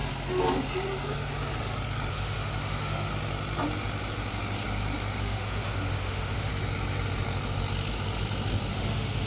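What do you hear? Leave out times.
Diesel engines of a Mahindra 275 tractor pulling a fully loaded trolley of soil up a steep dirt bank, with a JCB 3DX backhoe loader working alongside.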